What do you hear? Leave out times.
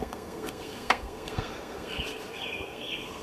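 Steady buzzing of a flying insect, with a few soft clicks scattered through it.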